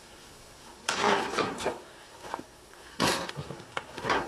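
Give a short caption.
Clothes dryer's sheet-metal base panel, with its drive motor and blower housing mounted on it, clanking and rattling as it is handled and turned over.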